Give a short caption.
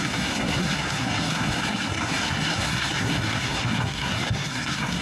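Kobelco hydraulic excavator's diesel engine running under load while a bucketful of river stones pours into a dump truck's bed, the rocks clattering and rattling.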